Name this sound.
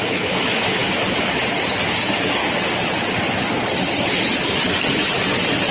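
flowing water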